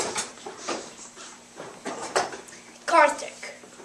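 Glue sputtering in short sharp puffs and clicks as a glue bottle is squeezed upside down. A child's voice makes a brief sound about three seconds in.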